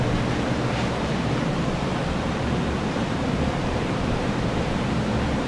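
Water-damage drying equipment running: air movers and dehumidifiers blowing, a steady noise with a low motor hum.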